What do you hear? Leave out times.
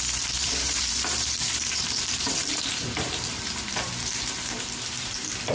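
Sliced onions sizzling in hot oil in a nonstick wok as they fry toward brown, stirred with a wooden spatula that scrapes and knocks against the pan now and then.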